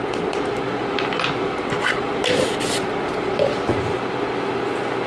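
A spoon knocking and scraping against an enamel pot in a run of irregular clicks as the vegetables and milk are stirred, stopping about three and a half seconds in. A steady low hum runs underneath.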